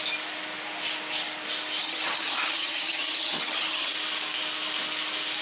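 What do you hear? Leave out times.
King prawns and butter sizzling on a hot steel teppanyaki griddle, with the scrape and clink of a metal spatula and fork moving them across the plate.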